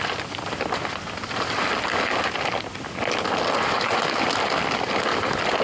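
Tent fabric rustling and crinkling as it is lifted and shaken out by hand, in irregular swells of crackle that grow louder in the second half.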